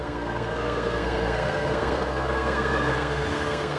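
Snowmobile engine running at a steady speed.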